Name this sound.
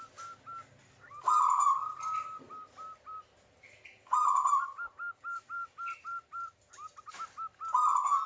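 zebra dove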